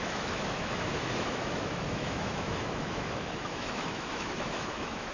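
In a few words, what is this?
wind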